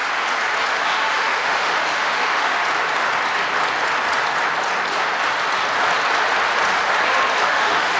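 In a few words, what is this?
applause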